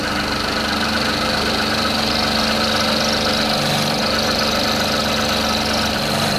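Milling machine running in back gear while its 8 mm cutter is fed down into the end of a metal shaft: a steady cutting noise over the machine's drive hum. The cutting sound stops shortly before the end, leaving the drive running.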